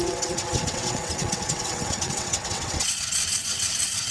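Fan of a Honeywell TFE731-40 turbofan turning slowly with the engine shut down, its loosely fitted blades clattering against each other in their root slots with a crisp metallic tapping. That play is by design. About three seconds in it cuts to the same clatter from a Pratt & Whitney JT15D turbofan's fan, higher and thinner in tone.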